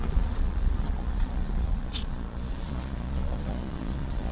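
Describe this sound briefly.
The 2012 Dodge Charger SRT8 Super Bee's 6.4-litre 392 HEMI V8 running on the road, heard as steady engine and road noise.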